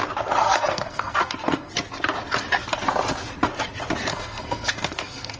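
Small cardboard box being opened by hand: its flaps pulled and folded back, giving irregular cardboard clicks, taps and scraping rustles.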